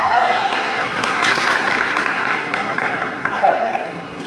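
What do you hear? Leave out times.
Kendo fencers' kiai shouts with bamboo shinai clacking and striking.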